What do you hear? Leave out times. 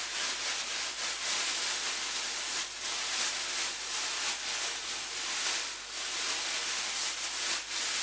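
Plastic roasting sleeve crinkling and rustling as it is shaken and kneaded with cut potatoes inside, mixing them with sunflower oil and spices. It stops briefly a few times.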